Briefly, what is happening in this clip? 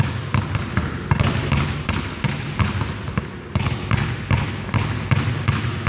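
Two basketballs dribbled at once on a hardwood gym floor.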